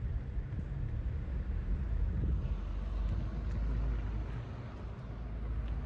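Wind buffeting a handheld microphone outdoors: a loud, unsteady low rumble that swells and eases, with a faint outdoor hiss above it.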